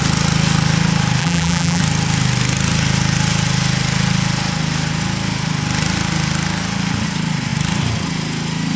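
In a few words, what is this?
garden tractor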